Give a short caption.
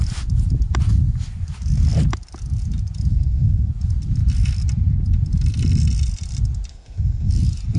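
Wind buffeting the microphone in an uneven low rumble.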